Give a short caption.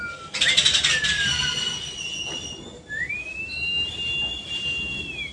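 Someone whistling slowly, a few clean notes with gliding pitch.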